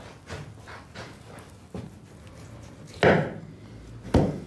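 Three sharp knocks on a wooden work surface, like chopping or tools set down on a board. The loudest comes about three seconds in and two more follow close together near the end, with faint small clicks and handling noises before them.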